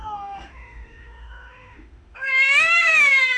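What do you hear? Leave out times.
Domestic cat giving a series of long, drawn-out yowls that sag slowly in pitch.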